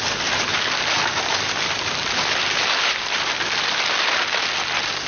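Large black plastic sheet crackling and rustling as it is unfolded and spread out over the ground.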